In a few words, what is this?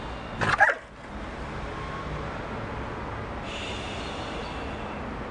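dog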